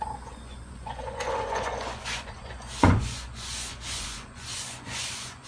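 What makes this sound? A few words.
sanding block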